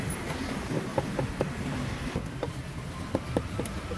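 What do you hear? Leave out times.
A heavy cleaver chopping meat on a thick wooden chopping block.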